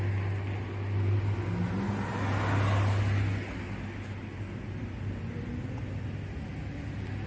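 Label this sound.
sports car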